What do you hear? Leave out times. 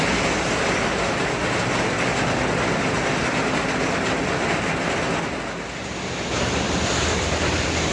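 Heavy rain with the steady hiss of traffic driving on a flooded road.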